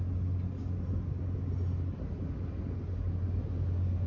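Double-decker tour bus driving, its engine a steady low rumble under road and wind noise, heard from the upper deck.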